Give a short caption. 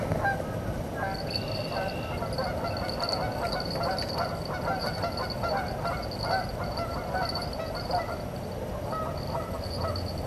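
A flock of geese honking, many short calls overlapping and repeating without a break.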